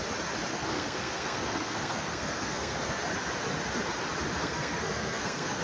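Mountain stream rushing over rocks: a steady, even rush of water.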